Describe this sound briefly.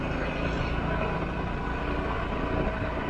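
Motor scooter riding along a road: a steady mix of engine and wind and road noise.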